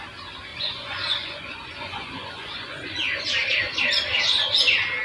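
Small birds chirping: a few faint notes early on, then a quick run of high, falling chirps in the second half.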